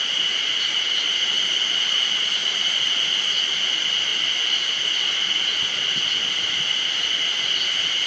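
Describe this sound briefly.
A dense chorus of spring cicadas singing: a steady high-pitched drone that holds without a break.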